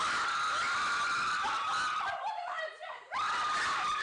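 Girls screaming, very loud and high-pitched, in two long screams: the first breaks off a little over two seconds in, and the second starts about a second later.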